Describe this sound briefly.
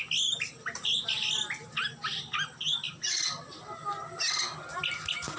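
Caged long-tailed shrike (pentet) singing.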